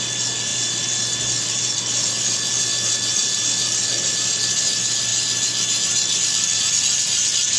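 Small AC generator spinning steadily, a continuous whir with a thin, steady high whine, growing slightly louder.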